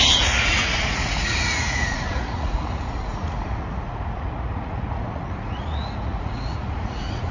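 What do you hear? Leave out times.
Kyosho GT2-E RC car driving, its motor whining up in pitch as it accelerates.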